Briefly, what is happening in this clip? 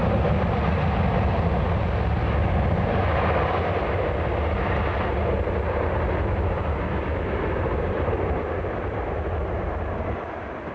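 Boeing 737-800's CFM56-7B turbofan engines running loud and close, a steady rumbling roar.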